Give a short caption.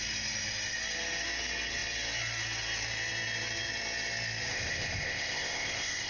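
Bosch 18V cordless circular saw fitted with a rip blade, cutting steadily through a 9 mm sheet of moisture-resistant MDF (Medite MR). The sound is an even, high cutting whine at a constant level.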